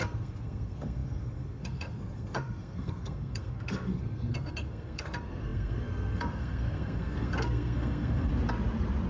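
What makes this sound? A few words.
car engine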